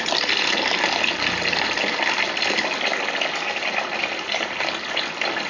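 Water poured from a plastic jug into a plastic bucket: a steady splashing stream that starts just after the beginning and keeps running.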